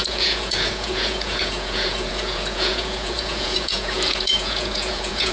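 Scattered light clicks and taps of hands handling a microwave oven magnetron, pushing its paper-wrapped high-voltage terminal into the metal filter box.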